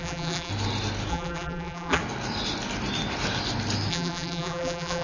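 Wet hands squeezing and rolling a soft minced chicken and potato mixture: faint sticky squelches and many small clicks, over a low steady hum.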